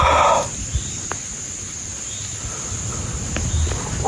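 A man's two hard, breathy exhalations about four seconds apart, from a hunter catching his breath after a shot. A steady high insect drone runs under them.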